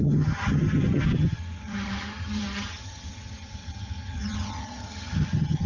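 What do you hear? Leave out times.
Electric OXY 3 RC helicopter with a three-blade main rotor and three-blade tail rotor flying aerobatics, its motor and rotors giving a steady whine that wavers slightly in pitch.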